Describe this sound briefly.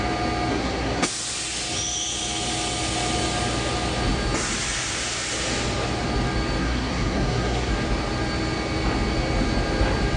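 Fadal VMC4020HT CNC vertical machining center powered up, giving a steady hum with several constant tones while its axes are jogged by handwheel.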